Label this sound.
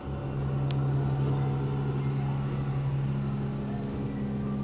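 elevator pump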